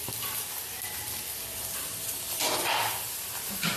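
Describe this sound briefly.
A steel spoon scraping and rubbing over a puran poli as it roasts in ghee on a flat griddle, with a faint frying sizzle beneath.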